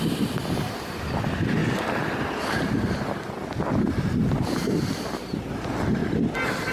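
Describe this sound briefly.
Wind buffeting the microphone, an uneven low rumbling flutter.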